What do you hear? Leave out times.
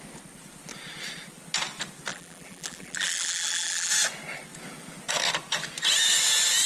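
Cordless drill/driver spinning a socket on a car battery's hold-down bracket nut.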